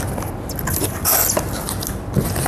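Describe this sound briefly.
Cardboard box being opened by hand: flaps pulled and rubbing with crackly, crunchy rustling and scraping.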